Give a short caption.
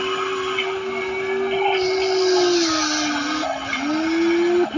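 Electric motors of a Huina 1593 radio-controlled excavator whining as the boom, arm and bucket move. The whine rises, holds and sags in pitch with the load, stopping and starting several times.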